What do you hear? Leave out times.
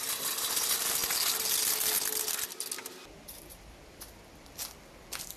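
Small wheels of a hydraulic engine crane rolling and crunching over gravel and dry leaves as it is pushed along.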